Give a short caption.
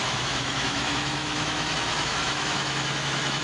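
Caterpillar 3126 inline-six turbo diesel of a Sterling LT7500 dump truck running steadily.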